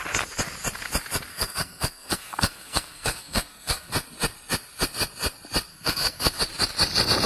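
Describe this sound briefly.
Small ground strobe firework (Strobáč) going off: first a steady hiss as the fuse and charge burn.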